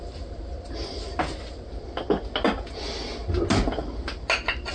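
About six separate metallic clinks and knocks, the loudest about three and a half seconds in, as a 4L80E transmission's pump assembly is pressed into the case and tools are handled against metal.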